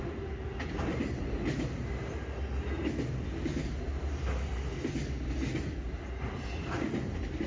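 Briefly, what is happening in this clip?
Loaded autorack freight cars of a mixed auto train rolling past at speed: a steady, loud rumble with the wheels clicking and clattering on the rails.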